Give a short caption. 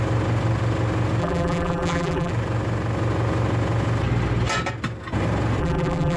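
Case 580K backhoe's diesel engine running steadily while the hydraulic controls are worked, with a few short clanks over it.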